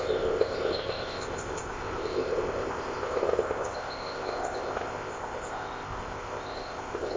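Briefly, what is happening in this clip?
A chorus of common frogs croaking.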